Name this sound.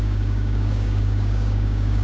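boat engine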